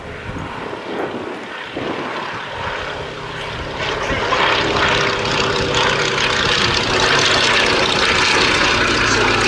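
Fairey Swordfish Mk I biplane's Bristol Pegasus nine-cylinder radial engine and propeller droning in flight, growing louder as the aircraft approaches over the first half, then holding steady and loud as it passes close by.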